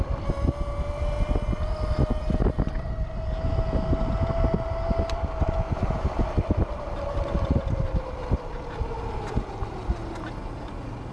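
Uberscoot 1000 W 36 V electric scooter riding at about 15 to 20 mph: a steady motor whine that rises slightly in pitch as it speeds up, then falls through the second half as it slows. Under it, wind buffets the microphone and the road rumbles, both easing off near the end.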